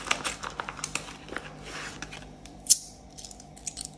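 Clear plastic zip pouch of a cash-envelope binder crinkling as hands rummage in it, with small clinks of coins being taken out and a sharp click about three seconds in.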